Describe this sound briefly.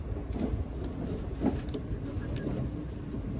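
Cabin noise of a JR 381 series tilting electric train running: a steady low rumble from the wheels on the rails, with scattered clicks.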